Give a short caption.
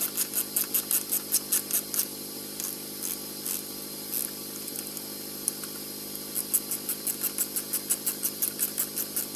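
Screws being driven into timber with a hand tool.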